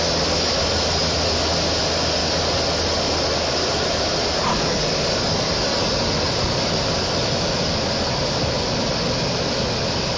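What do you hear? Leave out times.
Loud, steady engine and airframe noise of a small aircraft heard inside the cockpit as it comes down the final approach and rolls onto the runway.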